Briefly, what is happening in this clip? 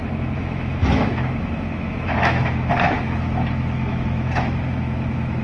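JCB backhoe loader's diesel engine running steadily at working speed while the backhoe digs the road edge, with several sharp knocks and clanks from the digging.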